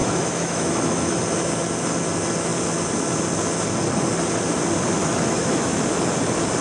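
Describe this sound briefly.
Small aircraft in flight heard from its onboard camera: the motor and propeller running at a steady pitch over a constant rush of wind.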